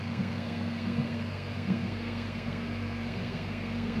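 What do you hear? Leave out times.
Inside the carriage of a moving electric airport train: the steady hum and running noise of the train in motion, with a constant low drone.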